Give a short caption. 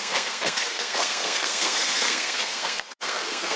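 Dense rustling and crackling of a large bundle of long cut grass carried on a man's back, the blades swishing against each other and against the plants.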